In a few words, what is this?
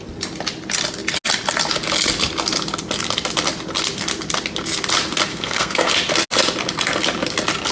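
trading cards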